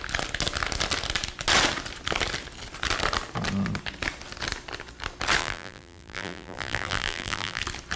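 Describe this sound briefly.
Plastic anti-static bag crinkling and rustling as it is handled and opened to take out a 3D printer's controller board.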